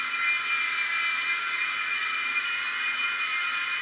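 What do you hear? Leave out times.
Blade mCX2 micro coaxial RC helicopter in flight: the steady high-pitched whine of its small electric motors with the whir of its counter-rotating rotors.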